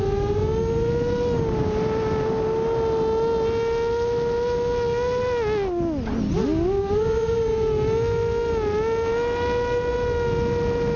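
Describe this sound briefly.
Multirotor drone's electric motors and propellers whining in flight, heard from a camera on the drone.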